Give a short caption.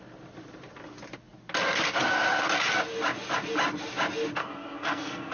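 Canon PIXMA MG2524 inkjet printer making a copy.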